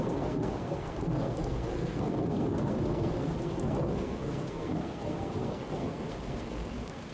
Soundscapes > Nature
Rain and thunder recorded with a Zoom H2n, at 7:30 AM.